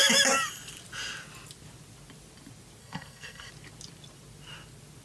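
A woman gives a short, wavering vocal whine as she bites into a piece of black licorice, then chews it softly with a few faint wet mouth clicks.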